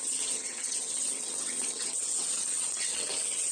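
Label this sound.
running water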